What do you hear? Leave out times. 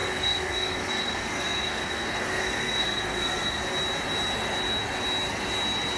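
Boeing 767-300F freighter's twin jet engines running as it taxis in at low speed: a steady jet rush with a high whine held on one pitch and a lower steady hum beneath it.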